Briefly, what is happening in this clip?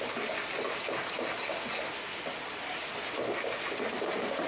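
A spoon stirring a thick sauce of ketchup, brown sugar, vinegar and mustard powder in a mixing bowl: scraping, sloshing strokes that come in bursts of quick strokes with short pauses between.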